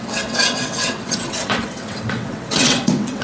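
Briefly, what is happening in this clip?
Stainless steel lockwire, 32 thousandths thick, being handled and pulled tight against a steel bolt head: faint scraping of wire on metal with a few light metallic clicks.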